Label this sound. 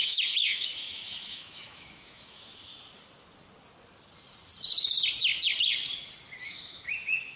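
bird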